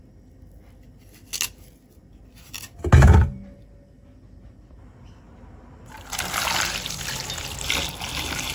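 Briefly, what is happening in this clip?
Knife scraping and clicking on a taro being peeled.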